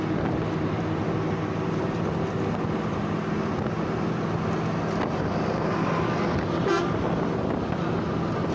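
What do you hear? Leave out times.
Steady engine drone and road noise of a moving vehicle.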